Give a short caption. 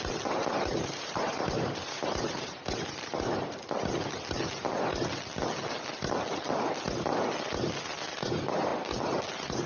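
Fireworks going off at close range: a dense, unbroken run of bangs and crackles over a steady hiss, from a ground fountain shooting sparks and aerial shells bursting overhead.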